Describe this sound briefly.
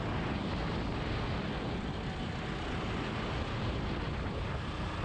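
Rental go-kart engine running under load at speed, heard close up with wind rushing over the microphone.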